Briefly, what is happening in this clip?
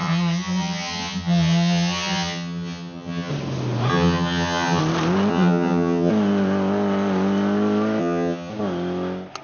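Rally cars driven hard one after another, engines revving up and dropping back through gear changes as they brake for and power out of corners. The sound changes abruptly several times as one car's pass cuts to the next.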